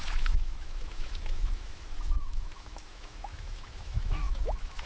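Water splashing and sloshing close to the microphone, with the most splashing in the first half second, over a heavy low rumble.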